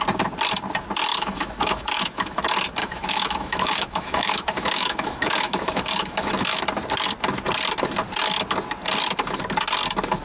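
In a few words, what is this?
ratchet wrench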